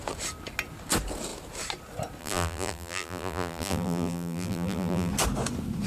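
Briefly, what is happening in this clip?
Folding steel shovel chopping into the ground while digging a fire pit.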